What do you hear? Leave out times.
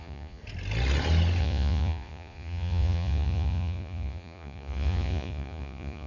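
Diesel engines of wooden fishing boats running as they motor through the harbour.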